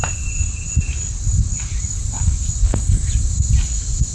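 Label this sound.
insects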